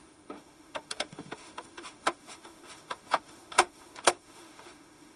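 Irregular light clicks and ticks as the lid of a Grundfos CU 200 control box is closed and its screws are turned with a hex key, ending with two sharper clicks.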